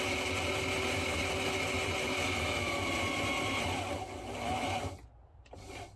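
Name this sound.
sewing machine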